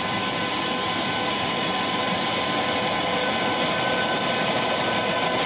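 DB class 101 electric locomotive moving slowly, its traction equipment giving a steady whine of several fixed tones over a rumble, growing louder as it draws near.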